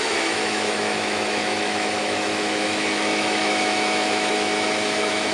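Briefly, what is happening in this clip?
1999 Kirby G5 upright vacuum cleaner running on carpet.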